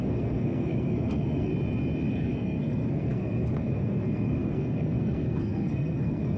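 Steady in-flight cabin noise of a Boeing 787 Dreamliner: a constant low rumble of engines and airflow, with a thin steady high whine above it.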